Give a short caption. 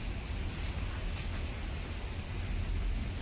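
Steady hiss of heavy rain during a thunderstorm.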